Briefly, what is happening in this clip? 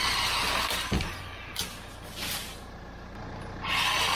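Bauer 20V battery-powered 10-inch chainsaw's electric motor whining in three bursts as it cuts tree limbs, each time winding down in pitch when the trigger is let go, with a few sharp cracks between bursts. A low steady drone runs underneath.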